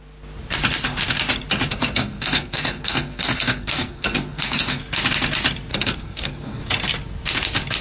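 Rapid, uneven keystroke clicks of typing, like a typewriter, several strokes a second with short pauses between runs.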